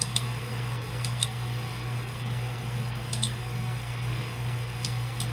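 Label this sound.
computer mouse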